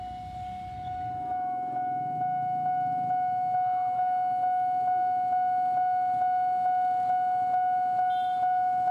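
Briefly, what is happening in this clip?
Railway level-crossing warning alarm sounding: a steady high tone with a regular pulsing beat.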